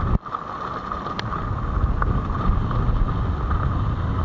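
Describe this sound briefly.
Commencal Meta HT hardtail mountain bike rolling fast down a gravel track: wind buffeting the microphone, tyres running over loose gravel with a steady hum, and the bike clicking and rattling over bumps.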